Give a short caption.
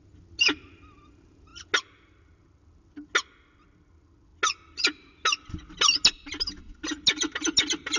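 Peregrine falcons calling during a prey delivery at the nest.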